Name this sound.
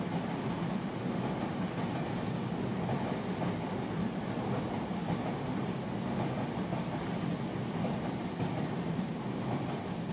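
train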